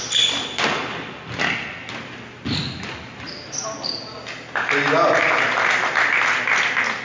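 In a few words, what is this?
squash ball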